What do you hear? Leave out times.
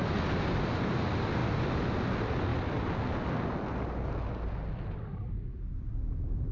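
Wind buffeting the microphone of a camera mounted outside a moving Toyota MR2 Mk2, over a steady low rumble from the car and road.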